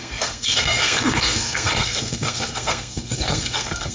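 Silicone-coated whisk stirring a thick flour-and-butter roux in a stainless steel saucepan: faint, soft scraping with a few light ticks.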